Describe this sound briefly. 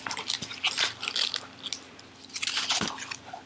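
Handling noise from a mask being turned and rubbed right up against a webcam's microphone.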